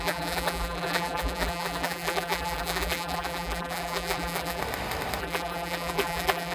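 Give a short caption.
Stick-welding arc from a 3/32-inch 7018 electrode crackling steadily as a fillet weld is run uphill on a steel I-beam.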